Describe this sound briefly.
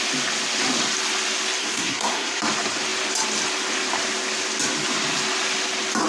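Chicken leg pieces frying in hot cooking oil with a steady sizzle, the pieces still raw and pale.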